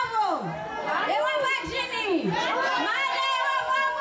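A woman's voice through a microphone and PA, declaiming in long phrases that rise and fall in pitch.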